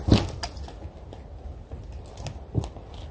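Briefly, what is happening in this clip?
Scattered knocks, scrapes and crunches of wooden logs being handled and fitted into a stacked log wall.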